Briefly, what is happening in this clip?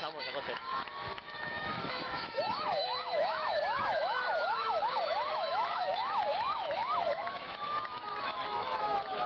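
Several ambulance sirens sounding at once as a line of emergency vehicles drives past.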